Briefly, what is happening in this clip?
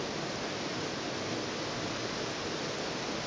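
Steady rush of a rocky mountain river's current and nearby rapids running over boulders.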